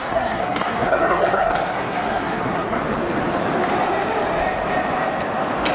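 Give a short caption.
Ice hockey rink ambience during play: a steady murmur of crowd voices in the arena, with a few sharp knocks of sticks and puck on the ice.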